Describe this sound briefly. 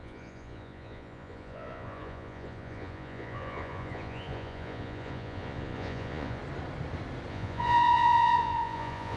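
FS 625 steam locomotive and its vintage carriages approaching and running past.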